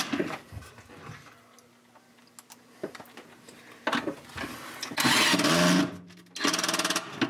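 Cordless drill driving pocket-hole screws into a wooden cleat, in three runs of motor whine: one ending about half a second in, a longer one from about four to six seconds, and a short one near the end. Quieter handling sounds fall between the runs.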